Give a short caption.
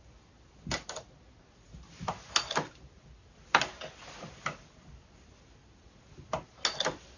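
Irregular clicks and knocks of hands working a Dillon RL550B reloading press. A cartridge is set in the shell plate and the ram is cycled through a Lee Factory Crimp Die for a trial crimp.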